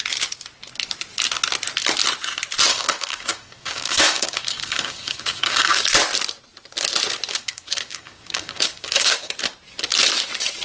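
Plastic film wrapping crinkling and rustling in irregular bursts as a keyboard is handled and lifted out of its cardboard box, with three sharp knocks.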